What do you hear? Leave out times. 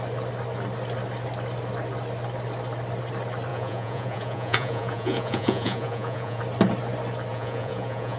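Pork pochero simmering in a frying pan, its broth bubbling steadily over a constant low hum, with a few sharp clicks of a spatula against the pan.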